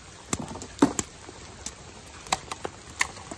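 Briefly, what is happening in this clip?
Light rain pattering, with scattered sharp clicks and knocks of small plastic toy trash bins being grabbed, lifted and tipped into a plastic wastebasket.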